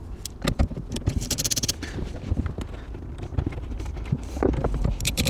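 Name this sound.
ratchet spanner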